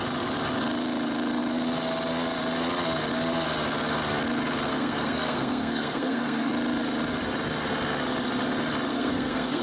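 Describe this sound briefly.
Two-stroke dirt bike engine running.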